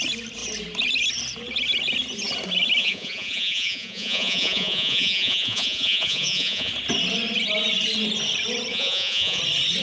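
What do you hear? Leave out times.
A flock of young budgerigars chattering and squawking.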